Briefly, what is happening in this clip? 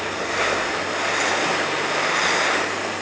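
Handheld Bernzomatic gas torch burning with a steady hiss, its flame held on the blade of pruning shears to sterilize them with heat.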